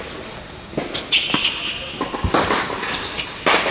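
Tennis rally on an indoor hard court: sharp pops of the racket striking the ball and the ball bouncing, the loudest hits about two and a half and three and a half seconds in. A tennis shoe squeaks on the court briefly about a second in.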